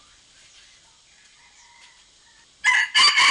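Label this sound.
rooster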